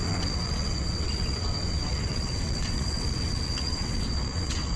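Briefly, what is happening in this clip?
Steady outdoor background noise: a low rumble, with a thin, steady high-pitched whine running under it.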